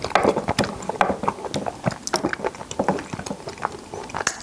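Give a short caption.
A person eating carbonara spaghetti right at the microphone.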